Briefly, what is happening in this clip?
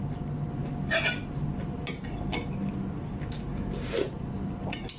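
Eating at a plate: scattered sharp clicks and taps of bones and utensils against the dish.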